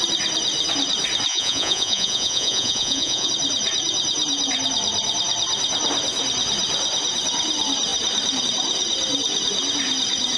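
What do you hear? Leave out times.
A building alarm ringing without a break in a high, trembling tone, sounding in a shop during an earthquake. Faint voices of people can be heard beneath it.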